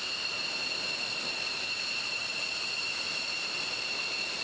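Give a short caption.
F-16 fighter's turbofan engine running at ground idle: a steady, high-pitched whine of several fixed tones over a constant rushing roar.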